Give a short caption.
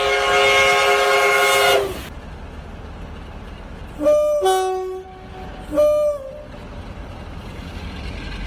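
A string of two-tone train horn blasts from several different trains, cut together.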